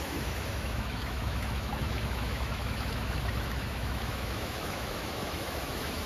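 Shallow mountain stream rushing over a rocky bed: a steady wash of running water, with a low rumble that eases about four seconds in.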